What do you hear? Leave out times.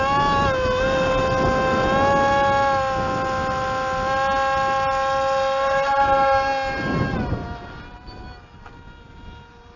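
Electric motor and propeller of a radio-controlled motor glider spinning up to a steady high whine at full throttle for the hand launch, with a rush of air.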